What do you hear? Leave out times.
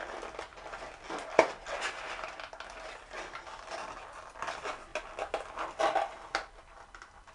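Cardboard packaging and a small plastic tracker handled: irregular rustling, scraping and clicks as the Fitbit One is worked loose from its clip on the box insert.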